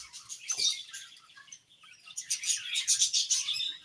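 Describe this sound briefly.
A flock of budgerigars chirping and warbling together, a dense, busy chatter in clumps with short pauses.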